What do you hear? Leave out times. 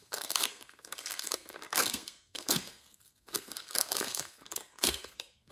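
Close crinkling and tearing handling noise in bursts.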